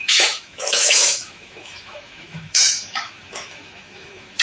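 Close-miked wet mouth sounds of eating slimy ogbono soup and fufu by hand: sucking and licking soup off a finger, then lip smacks and sticky chewing. A longer wet suck about a second in is the loudest; small clicks and smacks follow.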